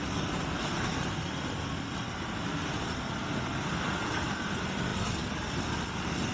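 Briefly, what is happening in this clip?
Motorcycle riding at speed, heard from a helmet camera: steady wind rush over the microphone with the engine and road noise beneath.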